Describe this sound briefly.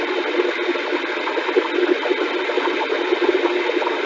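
Electric kettle heating water towards the boil: a steady rushing noise with frequent small crackles, its strongest part fairly low in pitch. This is the noisy heating stage before the rolling boil.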